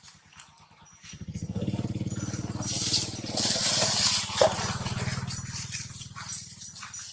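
A motor vehicle's engine passing: a low, rapidly pulsing engine sound comes in about a second in, is loudest around the middle, and eases off toward the end.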